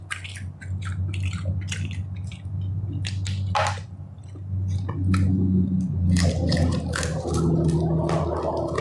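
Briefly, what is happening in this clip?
Blue crab legs and shell being cracked and snapped apart by hand close to the microphone, many sharp cracks at irregular intervals, with chewing between them.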